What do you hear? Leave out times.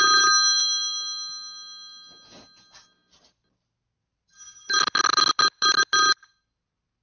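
iPhone ringing for an incoming call.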